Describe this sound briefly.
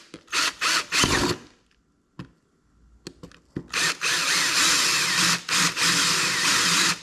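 Power drill with a 9/32-inch bit drilling out the mounting divots for the windshield clamps.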